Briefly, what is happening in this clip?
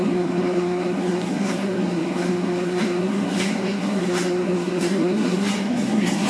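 Microwave oven running with a steady electrical hum while it cooks.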